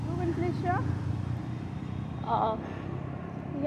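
Steady low rumble of street traffic, with short voice sounds over it.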